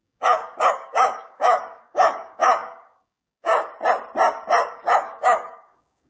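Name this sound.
barking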